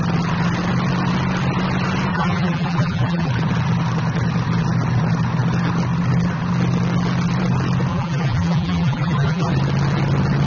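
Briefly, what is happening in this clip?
Tank running as it drives.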